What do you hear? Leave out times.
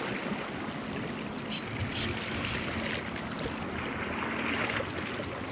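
Small waves lapping and splashing against shoreline rocks, a steady wash of water.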